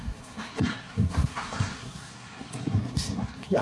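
Room noise during a pause in a lecture hall: a few soft low knocks and faint murmurs, then a short spoken "Yes" near the end.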